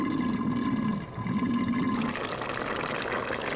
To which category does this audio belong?
Sound effects > Objects / House appliances